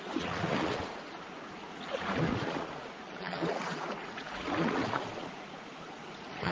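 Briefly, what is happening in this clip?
Fast river current rushing around a kayak.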